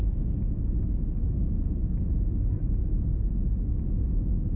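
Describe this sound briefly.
Steady low rumble of engine and airflow noise heard inside the cabin of an Airbus A320neo descending on final approach.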